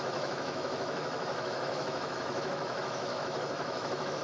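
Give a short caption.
Steady mechanical drone of a running motor or machine, unchanging throughout.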